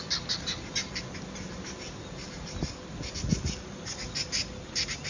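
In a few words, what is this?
bird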